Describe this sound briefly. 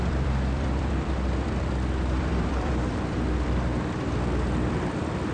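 Pitts Special biplane's piston engine and propeller running steadily with a deep hum.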